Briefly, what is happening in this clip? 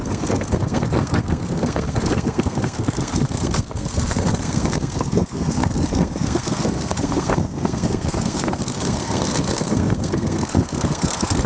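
Wind buffeting the microphone of a bike-mounted camera on a fast road-bike descent, with rattles and knocks from the bouncing homemade mount.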